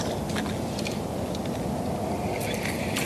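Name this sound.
water lapping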